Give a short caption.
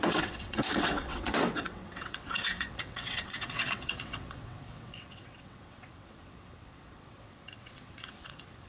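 Small metal carburetor parts clicking and clinking as they are handled and fitted together on a steel workbench.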